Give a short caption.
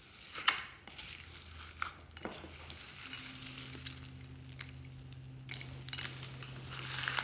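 Hands squeezing and kneading slime packed with foam beads: a run of small crackling pops and squishes.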